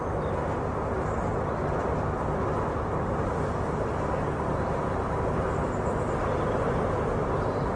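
Steady, low engine rumble heard from a distance, with a few faint bird chirps high above it.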